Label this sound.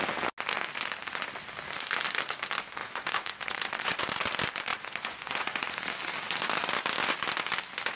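firecrackers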